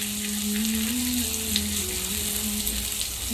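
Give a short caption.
Sliced onions frying on high heat in oil in an aluminium pressure cooker, sizzling steadily as they are stirred with a plastic spatula. A low hum that steps between a few pitches runs underneath.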